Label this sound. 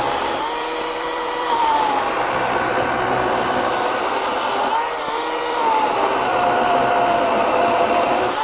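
chainsaw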